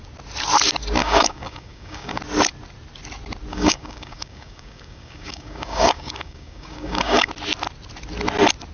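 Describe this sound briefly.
Hands kneading, stretching and pressing glossy slime. It gives irregular sharp clicks and pops, some in quick clusters, with quiet gaps between.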